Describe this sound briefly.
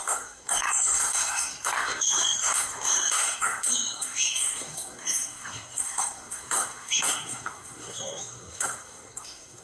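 Table tennis rallies: the plastic ball clicks back and forth off the paddles and the table in quick runs of strokes, with short pauses between points. Voices are heard in the hall between strokes.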